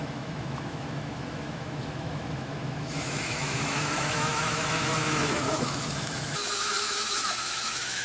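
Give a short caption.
Jeweler's rotary drill running with a steady motor hum as its bit drills into a small cast silver bell.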